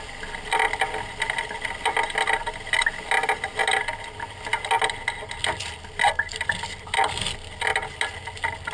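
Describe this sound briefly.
Mountain bike rolling over grass and pavement, heard through a camera mounted on the front suspension fork.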